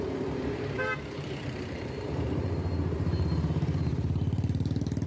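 A short vehicle horn toot about a second in. Then a motorcycle's engine passes close by with a fast pulsing beat, growing louder from about two and a half seconds in and dropping away at the end.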